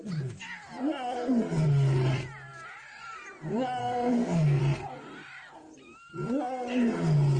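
Male lion roaring repeatedly: about three long roars, each sliding down to a low held note, with higher wavering calls in between.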